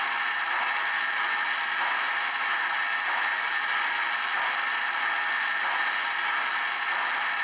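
Steady mechanical whir and hiss with light clatter from O-gauge model trains on a layout.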